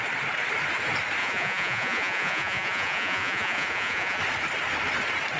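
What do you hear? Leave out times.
Heavy tropical downpour: a loud, steady, dense hiss of rain pelting a flooded street, with vehicles now and then churning through the floodwater.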